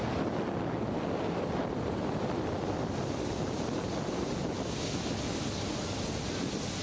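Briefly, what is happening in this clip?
Steady rush of wind blasting the microphone and water hissing and slapping as motorboats run fast across open water, with a low engine drone underneath.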